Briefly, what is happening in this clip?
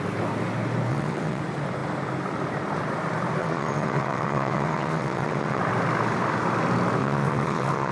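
Dense city traffic on a multi-lane avenue: a continuous wash of engines and tyres.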